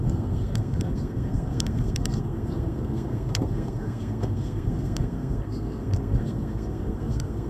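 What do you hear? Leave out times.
Car driving, heard from inside the cabin: steady engine and tyre rumble.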